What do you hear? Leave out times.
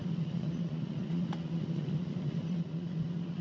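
Boeing 777-200ER engines heard from inside the cabin, spooling up to takeoff thrust.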